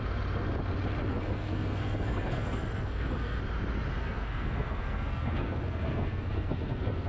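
Motorcycle engine running steadily while riding, with wind and road noise on the bike-mounted camera's microphone.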